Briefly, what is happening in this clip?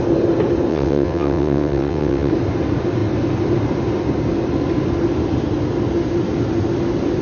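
Escalator running: a steady mechanical drone with a held low hum.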